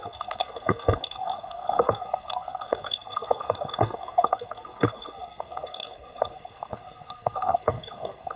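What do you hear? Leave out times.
Muffled underwater sound picked up through a waterproof camera housing: irregular crackling clicks over a dull sloshing of water.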